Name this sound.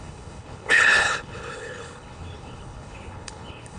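breathing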